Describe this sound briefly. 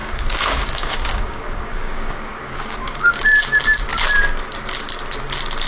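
Foil wrappers of Panini Mosaic football card packs crinkling and tearing as they are ripped open by hand, in irregular rustles and sharp crackles.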